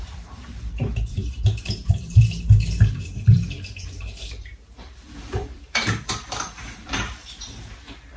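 Cold water poured from a bottle into a Thermomix mixing bowl, glugging in a run of uneven low pulses for about three seconds. Near the end, a sharp knock as the bottle is set down on the counter.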